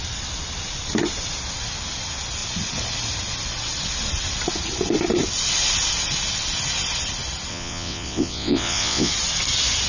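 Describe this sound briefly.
Spiced broth cooking in a wok over a portable gas stove gives a steady high hiss that swells now and then. A few soft plops and knocks come as raw monitor lizard meat pieces are dropped in.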